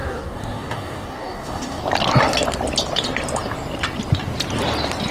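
Battered slice of corned beef deep-frying in hot oil in a cast iron pot. Faint crackling and sizzling starts about two seconds in.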